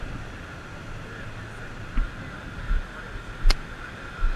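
Footsteps on sand thumping through a body-worn action camera as the wearer walks, over steady wind and beach background noise, with one sharp click about three and a half seconds in.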